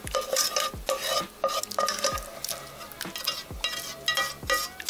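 Black plastic spatula scraping thick chicken Alfredo sauce out of a stainless-steel skillet, knocking against the pan again and again so that the metal rings briefly after each stroke.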